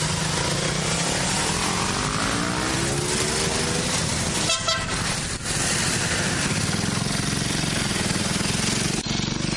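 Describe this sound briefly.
Honda C90 Cub's four-stroke flat single-cylinder engine running, its pitch rising and falling with the throttle.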